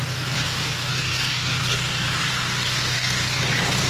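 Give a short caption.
John Deere 5050D tractor's three-cylinder diesel engine running steadily under load while it pulls a disc harrow through dry soil.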